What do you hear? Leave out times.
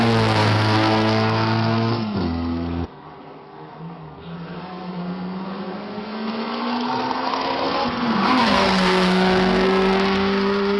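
Hillclimb racing car engines at full throttle.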